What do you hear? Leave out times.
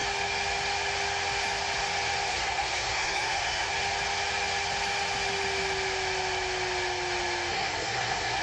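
CNC router spindle driven by a Huanyang VFD, whining at high speed.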